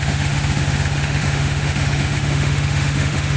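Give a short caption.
Large vertical band sawmill running steadily, its drive giving a loud, even machine hum.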